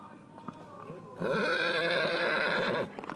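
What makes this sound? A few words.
horse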